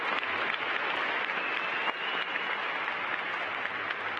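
Audience applauding, many hands clapping at a steady level that eases slightly toward the end.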